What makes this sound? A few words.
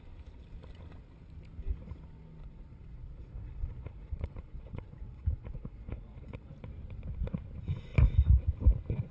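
camera handling noise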